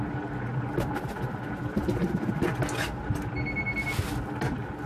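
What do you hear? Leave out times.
Kitchen knife cutting through green bell peppers on a countertop: irregular sharp knocks of the blade hitting the counter, with scraping as the peppers are handled, over a steady background hum.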